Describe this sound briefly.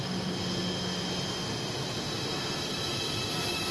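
Deutsche Bahn ICE 4 high-speed train rolling slowly past at close range, with a steady electric hum.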